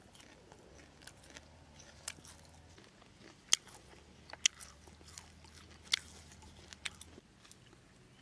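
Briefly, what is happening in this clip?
Biting and chewing a grilled black spider, close to the microphone.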